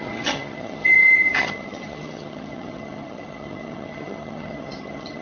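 Microwave oven heating with its turntable on, giving a steady electrical hum. About half a second in there is a single short keypad beep with a click just before and just after it.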